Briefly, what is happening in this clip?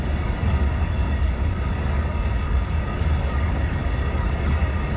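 A freight train passing at speed.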